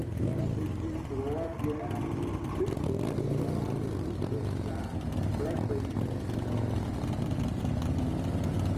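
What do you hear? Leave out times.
Harley-Davidson cruiser motorcycle revving up and down repeatedly in the burnout area.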